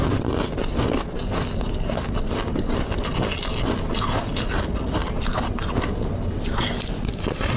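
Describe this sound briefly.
Biting and chewing a thin slab of refrozen shaved ice, close to the microphone: a continuous run of crunches with a few louder bites.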